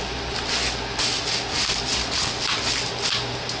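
Paper packing envelope and foil ration pouch rustling and crinkling in the hands as the wire-wrapped pouch is slid into the envelope, with a handful of sharper crinkles.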